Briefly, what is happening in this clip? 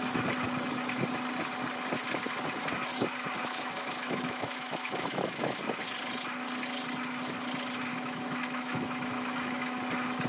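Wood lathe running with a steady motor hum while a turning gouge cuts the spinning epoxy resin and bamboo blank, a continuous scraping cut with scattered small clicks as ribbon shavings peel off.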